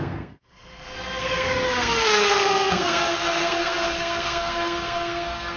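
Racing car engine whose note fades in and falls in pitch, drops abruptly about three seconds in, then holds a steady pitch.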